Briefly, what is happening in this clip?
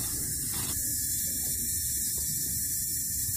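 A steady high hiss with only faint, indistinct sound beneath it; no distinct event stands out.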